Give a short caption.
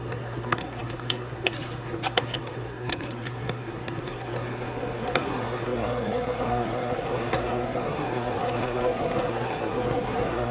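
Steady low hum with scattered clicks.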